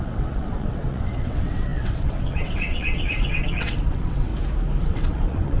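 Outdoor ambience: a steady low rumble under a continuous thin high whine, with a short run of rapid chirps about two and a half seconds in.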